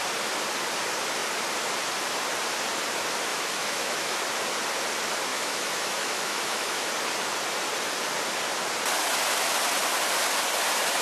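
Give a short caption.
Steady rush of a mountain stream's flowing water.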